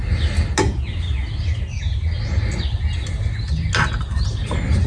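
Two sharp clicks about three seconds apart as a chrome horn cap is worked onto a steering wheel hub, over a low steady hum with faint bird chirps in the background.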